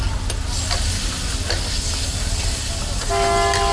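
Metal spatula clicking and scraping against a large flat iron tawa as liver pieces are stir-fried, over a steady low rumble. Near the end a vehicle horn sounds once for about a second.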